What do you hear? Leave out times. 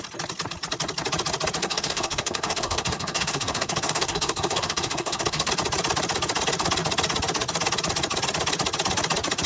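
Antique treadle sewing machine stitching quickly, the needle going in a rapid, even run of strokes as it fills in embroidery.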